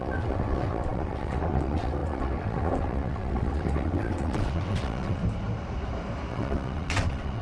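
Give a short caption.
Passenger train coach running along the track at speed, heard from inside: a steady low rumble and rattle of the wheels on the rails.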